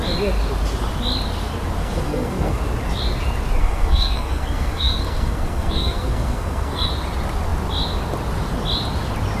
Drzymały, Gorzów Wielkopolski, Polska - Siemiradzkiego park.
Birds in Siemiradzkiego park. The place where recording has been captured used to be the pond with the small waterfall before the second war, now it's a dry part of the park.
23 April 2020, ~15:00